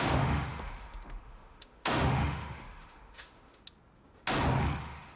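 Three slow, single pistol shots from a Glock 21 Gen 5 chambered in .45 ACP, each sharp blast dying away over about a second, with a few light sharp clicks between them.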